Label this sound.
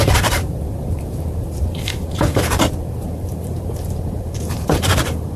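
kitchen knife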